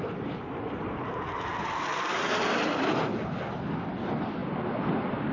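Loud, continuous jet noise from a low-flying RAF Panavia Tornado's twin RB199 turbofan engines passing through the valley. The high hiss dulls about two and a half seconds in.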